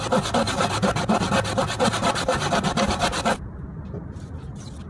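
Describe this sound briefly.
Handsaw cutting a wooden board: a few short starting strokes.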